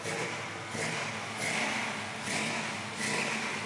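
The 454 big-block V8 of a 1964 Chevy C10 pickup running, heard from inside the cab. Its sound swells and eases in a steady rhythm, about every three-quarters of a second.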